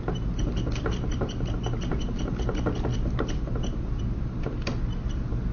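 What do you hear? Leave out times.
Screwdriver turning small slotted steel screws into the metal keyboard frame of a 1920s Monroe mechanical calculator.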